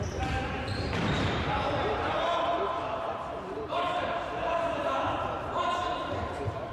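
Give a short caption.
A futsal match on a wooden sports-hall floor: the ball is kicked and bounces over and over while players shout and call to each other, everything echoing in the large hall.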